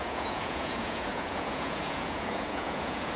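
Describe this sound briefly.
A freight train of covered sliding-wall wagons, hauled by an electric locomotive, rolling past.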